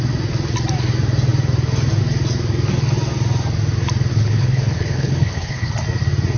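A steady low engine drone, like a motor running at idle, with a few faint sharp clicks over it.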